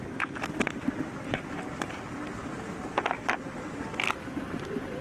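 Scattered sharp clicks and light knocks of plastic spice containers, lids and a spoon being handled, in small clusters, over a steady outdoor background hiss.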